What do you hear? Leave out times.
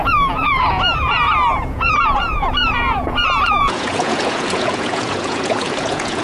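Birds giving loud, nasal, honking calls, many short downward-sliding notes overlapping in quick succession, like a busy flock or colony.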